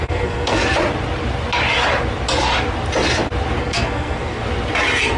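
A utensil scraping and stirring chopped celery, onions and carrots in butter in a skillet, in separate strokes about once a second, over a steady low hum.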